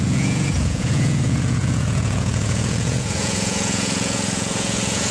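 The engine of a homemade riding lawnmower running steadily, its note shifting about a second in and again about three seconds in.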